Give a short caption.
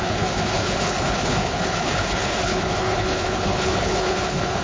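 Large auto-feeding CO2 laser cutting machine running.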